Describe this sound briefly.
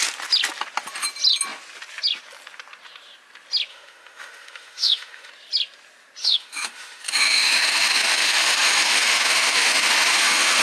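Short bird chirps.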